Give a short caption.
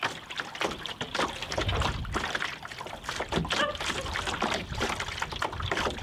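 Canoe paddle dipping and pulling through river water, with water lapping and rippling against the wooden hull of a cedar strip canoe.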